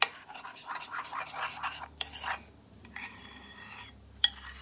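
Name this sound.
spoon stirring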